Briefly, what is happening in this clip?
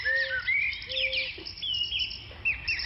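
Outdoor birdsong: several birds chirping and calling.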